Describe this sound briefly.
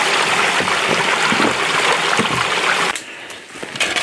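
A small rocky woodland brook.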